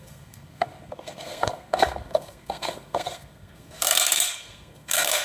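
Light clicks and knocks of hand work on the car's engine, then two loud, short rasping bursts about a second apart.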